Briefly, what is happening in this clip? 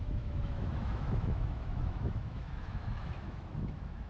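Wind rumbling on the microphone as the scooter moves along a paved trail.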